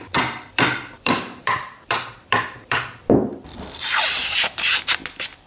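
Hand rubbing strokes, about nine of them in an even rhythm roughly two to three a second. A longer, hissier rub follows, then a few small clicks near the end.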